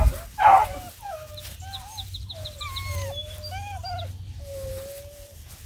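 Black and tan coonhound puppies whimpering and whining: a few rough scuffling bursts in the first second, then a string of short whines that bend up and down, ending in one longer, steadier whine. A quick run of high chirps comes in briefly about two seconds in.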